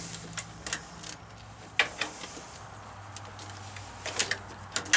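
Scattered light metallic clicks and taps as a hose eyelet, bolt and washers are worked by hand onto a hydraulic control valve, over a steady low hum.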